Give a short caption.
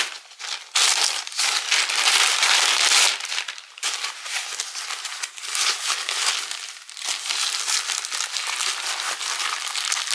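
Plastic postal mailer bag crinkling and rustling in irregular bursts as it is handled and opened.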